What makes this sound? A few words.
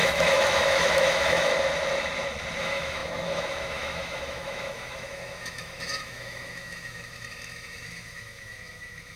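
snowmobile engine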